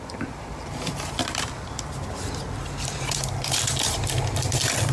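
Foil wrapper of a Panini Mosaic football card pack being torn open and crinkled by gloved hands: a few small crackles at first, then a thick run of crackles from about three seconds in.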